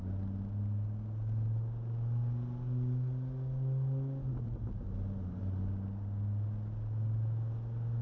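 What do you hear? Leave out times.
2006 Dodge Viper SRT-10's 8.3-litre V10 accelerating up through the gears.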